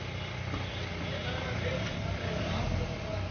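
Mahindra Bolero's diesel engine idling with a steady low rumble, with people talking in the background.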